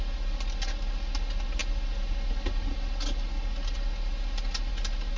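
A steady low hum under a faint hiss, with a handful of small clicks and soft rubbing as a chapstick is worked over a polished steel surface.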